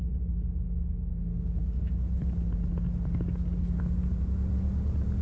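Side-by-side UTV engine running steadily while driving, with a hiss of water spray added from about one and a half seconds in as the tyres run through a shallow stream on the trail.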